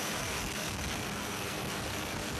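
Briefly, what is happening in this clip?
Twin jet engines of an F/A-18 running at high power on a carrier deck.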